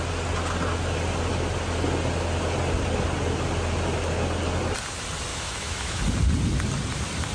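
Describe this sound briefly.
Thunderstorm: heavy rain falling steadily.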